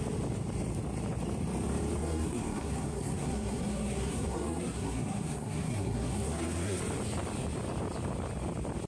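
Motor scooter engine running while riding along a road, with wind rushing over the microphone; it cuts off suddenly near the end.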